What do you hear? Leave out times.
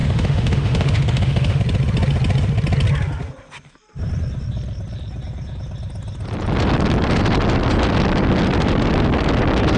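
Cruiser motorcycle engines running steadily on the road, a low rumble with wind noise on the microphone.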